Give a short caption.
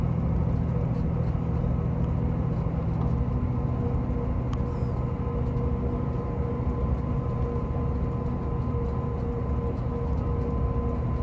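Class 158 diesel multiple unit heard from inside the carriage while running at speed: a steady underfloor diesel engine drone and wheel-on-rail rumble.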